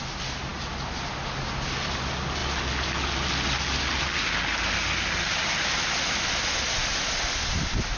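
An SUV driving through shallow floodwater: a low engine hum and the swishing hiss of tyres pushing through water, which builds to its loudest about halfway. Wind buffets the microphone near the end.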